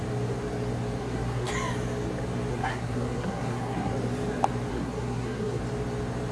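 Steady low hum made of several even, unchanging tones, with a faint brief voice-like sound about one and a half seconds in and a sharp click about four and a half seconds in.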